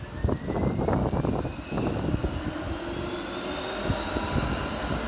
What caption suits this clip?
Sound effects > Vehicles
tram-samsung-3
vehicle, tramway, tram, outside